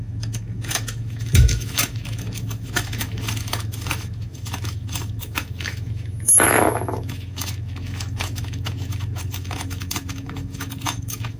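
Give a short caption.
Needle-nose pliers clicking and scraping against a video card's metal I/O bracket and its connector screws as the bracket is worked loose.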